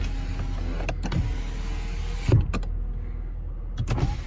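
2010 Honda Accord front power window motor running the glass, with a loud thunk about two and a half seconds in, then running again near the end.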